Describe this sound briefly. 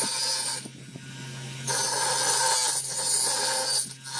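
DeWalt bench grinder running with a steady motor hum while rusty steel is held against its grinding wheel, giving a harsh grinding noise.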